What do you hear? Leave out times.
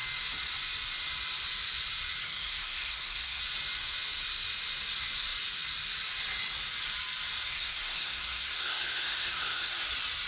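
Ryobi cordless drill on its lowest speed, spinning a foam pad loaded with cutting compound against a plastic headlight lens: a steady hiss with a faint motor whine.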